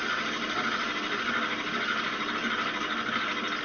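Potter's wheel spinning steadily while a loop trimming tool shaves leather-hard clay from the foot of a small teapot body.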